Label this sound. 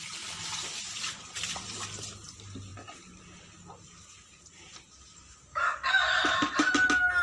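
rooster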